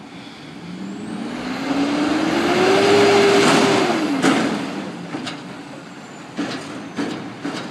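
Front-loader garbage truck's engine revving up, rising in pitch for a couple of seconds as its hydraulic forks lift a dumpster over the cab, with a loud bang about three and a half seconds in. The engine then settles and the dumpster clanks several times as it is tipped and emptied into the hopper.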